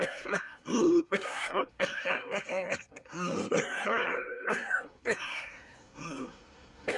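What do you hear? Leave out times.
A man in a coughing fit: harsh, hacking coughs and throat clearing, broken by strained, voiced groans and gasps.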